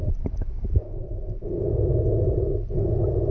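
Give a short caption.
Muffled underwater sound from a camera held below the surface.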